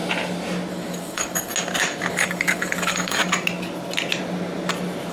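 Bent steel wire clicking and clinking in hand as it is worked and fitted to a small ceramic crucible: a quick, uneven run of light metallic clicks from about a second in until near the end, loudest at the start.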